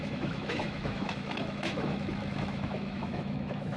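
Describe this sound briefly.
Speedboat's four-stroke outboard-style engine running with a steady hum, its cover still open.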